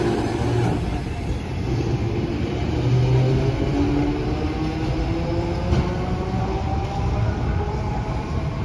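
Hiroshima Electric Railway 700-series tram with nose-suspended traction motors, running with its distinctive drive whine; the pitch climbs twice as the tram accelerates, over a low rumble.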